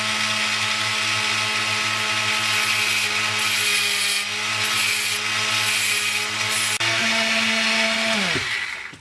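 Dental-lab micromotor handpiece running a small cutoff wheel, grinding a flat onto the shank of a carbide latch burr: a steady motor whine under a gritty grinding hiss that comes and goes in short bursts in the middle. About eight and a half seconds in, the motor is switched off and winds down, falling in pitch.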